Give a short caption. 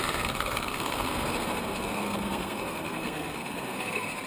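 Traxxas Summit RC monster truck's electric motor and geartrain whining as it drives over asphalt, with the pitch rising and falling as the throttle changes, over steady tyre and road noise.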